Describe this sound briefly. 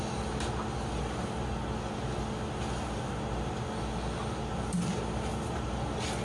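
Small aquarium air pump humming steadily as it drives the fishbowl filter.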